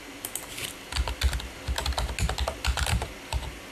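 Typing on a computer keyboard: a quick run of keystrokes, about fifteen, starting about a second in and stopping shortly before the end, as a wallet name and worker name are typed into a text field.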